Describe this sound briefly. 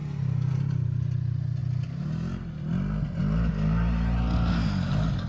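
Polaris RZR side-by-side engine revving hard as it drives and slides on loose dirt, its pitch rising and falling over and over with the throttle.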